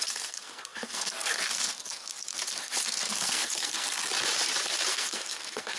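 Plastic wrapping and packing tape on a cardboard parcel crinkling and tearing as it is cut open with scissors and a knife: a dense, irregular crackling and rustling.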